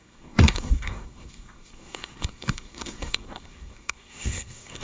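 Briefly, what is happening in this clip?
Handling noise on the recording device's built-in microphone as it is picked up and carried.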